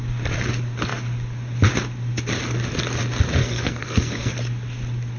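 Rustling and crinkling of a non-woven fabric drawstring bag and the packaging inside it as a hand rummages through it. There is a sharp click a little under two seconds in and a few softer knocks.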